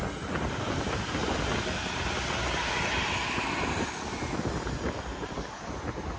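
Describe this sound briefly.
A vehicle passing on the interstate.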